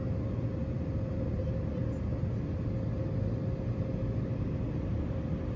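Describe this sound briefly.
Airliner's underwing turbofan jet engines heard from inside the passenger cabin during the climb after takeoff: a steady deep rumble with one constant tone held above it.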